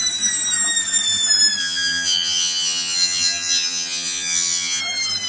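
Hoover H-Wash & Dry washer-dryer in its spin cycle: the motor's high whine falls steadily in pitch and grows a little quieter as the drum slows, over a low steady drum hum.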